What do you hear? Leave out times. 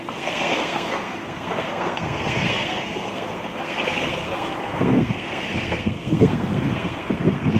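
Wind blowing across the microphone on a beach.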